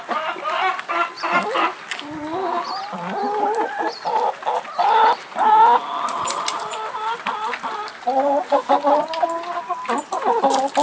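Backyard hens clucking: a nearly continuous run of short clucks from several birds, with a few longer drawn-out calls mixed in.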